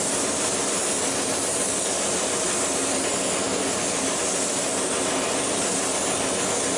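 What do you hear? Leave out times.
Gravity-feed spray gun hissing steadily as paint is sprayed onto a car panel.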